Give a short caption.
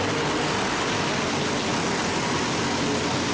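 Small race-car engines running at speed as a field of junior race cars laps an indoor oval, making a continuous engine drone that echoes around the arena.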